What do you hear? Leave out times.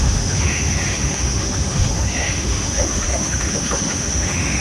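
Outdoor ambience: wind rumbling on the microphone under a steady high-pitched buzz.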